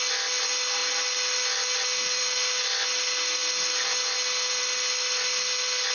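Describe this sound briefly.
Disc sander running with a steady hum as a small wooden cube piece is pressed against the sanding disc in short repeated passes, rasping each time the wood touches. The sanding rounds the piece's corners off.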